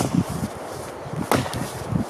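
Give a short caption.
True Temper Kelly Perfect double bit axe chopping into a downed tree trunk.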